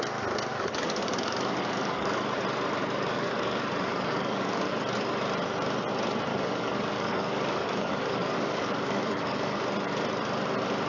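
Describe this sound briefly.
Ride-on mower engine running steadily under load as it cuts through tall, overgrown grass and weeds.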